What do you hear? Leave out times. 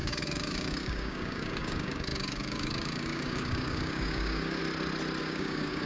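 Champion 3400 dual fuel inverter generator's engine running.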